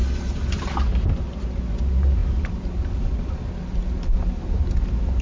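Wind rumbling on the microphone on an open boat, with a few light knocks and one sharper thump a little over three and a half seconds in, and a short hiss about half a second in, as someone moves about the boat deck.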